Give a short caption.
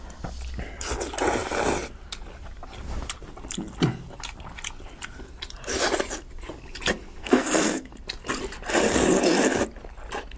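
Close-miked eating: steady small wet clicks of chewing and lip-smacking, broken by five loud slurps of noodles.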